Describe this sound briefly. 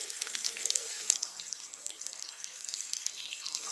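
Battered chilli fritters deep-frying in hot oil in a wok: a steady, crackling sizzle as more battered pieces are lowered into the oil.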